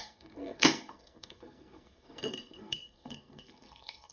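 Aluminium drink cans, a Coca-Cola and a Red Bull, snapping open with two sharp pops within the first second, then a few light clinks of glass and ice from about two and a half seconds in.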